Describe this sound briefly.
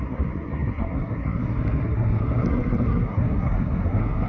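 Honda Africa Twin CRF1000L's parallel-twin engine running through a Beowulf aftermarket exhaust while riding.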